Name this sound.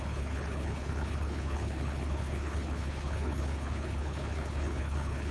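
engine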